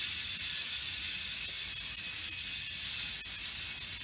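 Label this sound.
freight train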